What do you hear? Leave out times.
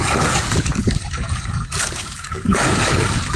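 Seawater splashing and trickling off a wet fishing net as it is hauled by hand over the side into a small wooden boat, over a steady low rumble of the sea.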